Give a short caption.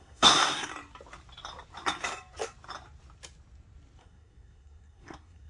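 Empty drink cans and bottles clinking and rattling together inside a black plastic garbage bag as the bag is lifted, shaken and set down.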